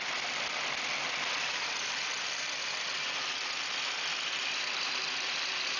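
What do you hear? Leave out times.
Homemade aluminium crankshaft-and-connecting-rod machine, driven by an electric motor through a gear transmission, running fast with a steady dense whir and clatter.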